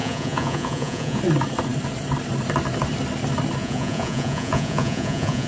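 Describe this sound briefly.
Metal meat grinder running with a steady mechanical hum as it grinds candy-coated chocolate buttons, with scattered cracks and clicks.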